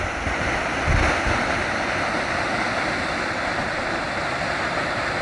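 Water pouring over a river weir, a steady rushing hiss. Wind buffets the microphone in the first moments and once again about one and a half seconds in.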